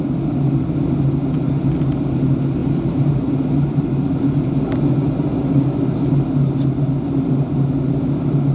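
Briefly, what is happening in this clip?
Steady low drone of a jet airliner's engines and airflow, heard inside the passenger cabin in cruise flight.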